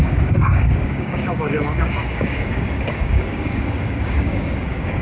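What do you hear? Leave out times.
A football being kicked on artificial turf.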